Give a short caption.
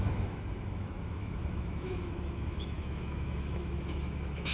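City transit buses running.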